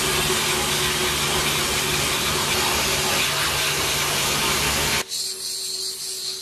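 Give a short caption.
A few light knocks and clicks of wood being handled.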